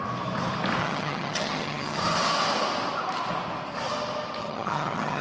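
Roller hockey in play: skate wheels rolling on the rink floor, with several thuds and knocks of sticks and ball.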